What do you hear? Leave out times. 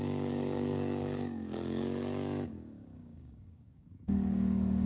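Polaris Sportsman 850 ATV's twin-cylinder engine held at high revs as it ploughs through a deep mud hole, the pitch sagging slowly as it bogs down.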